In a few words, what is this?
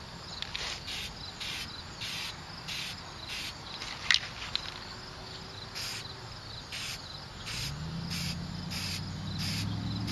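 cricket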